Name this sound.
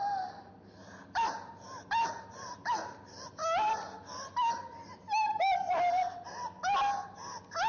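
woman's voice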